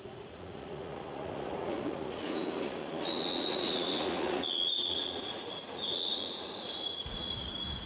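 Glasgow Subway train running along a station platform, its wheels squealing on the rails in high tones over a rising rumble. About six and a half seconds in, the sound changes suddenly to a low rumble.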